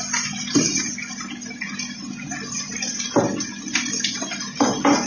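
Chicken and garlic sizzling in a frying pan with a steady hiss. A metal slotted spatula stirs them, scraping and knocking against the pan a few times in the second half.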